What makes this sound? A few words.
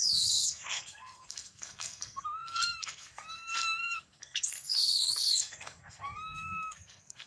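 monkey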